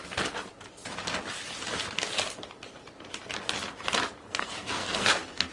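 Thin plastic packaging bag crinkling and rustling in irregular bursts as it is handled and pulled open.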